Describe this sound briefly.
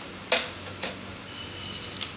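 Plastic concealed cistern tank and its cardboard packaging being handled as the tank is lifted out of the box: a few scattered light knocks and clicks.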